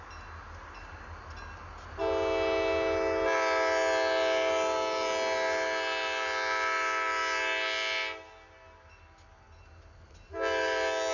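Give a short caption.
Air horn of a Wisconsin & Southern EMD diesel locomotive sounding for a grade crossing.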